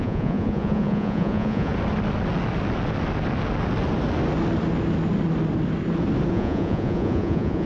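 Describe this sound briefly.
Onboard sound of an E-flite Night Timber X RC plane in flight: steady rush of airflow over the camera microphone with the electric motor and propeller droning underneath.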